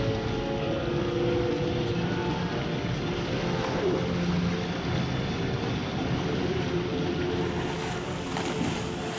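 Steady, echoing rushing din of an indoor swimming pool, with swimmers splashing in the lanes, and two sharp hits near the end.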